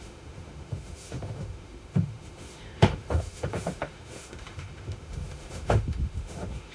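Click-together flooring planks being pressed and fitted into place by hand, giving a few scattered knocks and clicks. The sharpest come about two and a half seconds in and about five and a half seconds in.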